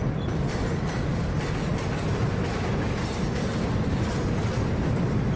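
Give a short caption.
Double-stack intermodal freight train's well cars rolling past: a loud, steady noise of steel wheels running on the rails.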